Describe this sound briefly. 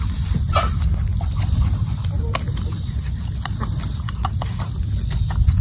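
Domestic turkeys pecking at kitchen scraps.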